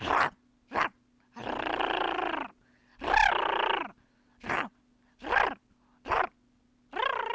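Angry pug sounds made by a human voice: a string of about nine short, rough growls and grunts. A longer one comes about one and a half seconds in and the loudest about three seconds in.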